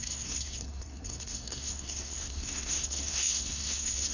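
Light rustling and pattering as salt is tipped from a small plastic bag onto raw chicken strips in a glass bowl, swelling about three and a half seconds in.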